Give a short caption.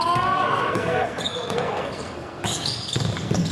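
Basketball game in an echoing gym: a ball bouncing on the hardwood court and players calling and shouting.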